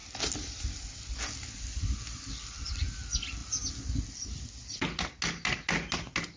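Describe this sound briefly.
Food being cooked on an iron griddle over a clay stove.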